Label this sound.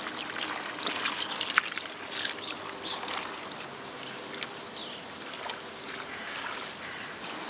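pressure cooker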